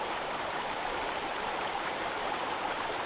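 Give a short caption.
Small rocky mountain creek running: a steady rush of flowing water.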